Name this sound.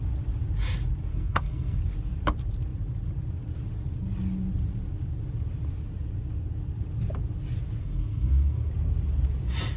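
car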